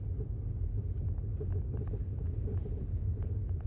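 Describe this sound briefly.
Cabin road noise of a vehicle driving on a wet dirt road: a steady low rumble from the engine and tyres, with scattered small clicks.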